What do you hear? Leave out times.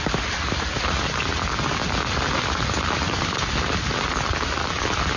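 Heavy rain falling steadily, a dense patter of drops.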